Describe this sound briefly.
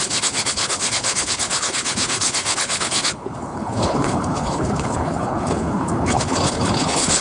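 Sanding block rubbed rapidly back and forth along the edge of a folding knife's handle scale: a fast, steady scrubbing with a few short pauses. It is rounding off the sharp edges of the milled grooves in the scale.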